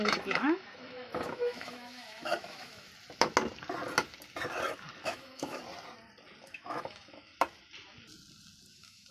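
A steel spoon stirring and scraping diced carrot and grated coconut in a metal kadai. Scattered clinks and scrapes of the spoon against the pan come irregularly, fading out towards the end.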